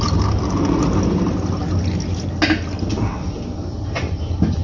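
A thin stream of watery used engine oil and flush cleaner trickling from the drain-plug hole into a full drain pan, with a few sharper drips splashing into the pool. This is the end of draining the first flush.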